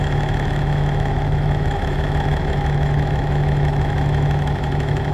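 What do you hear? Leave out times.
A steady, low droning hum with one constant tone, unchanging throughout.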